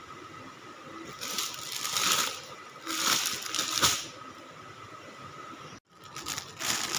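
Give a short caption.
Clear plastic wrapping crinkling and rustling as it is handled on a cloth handbag, in three uneven bursts.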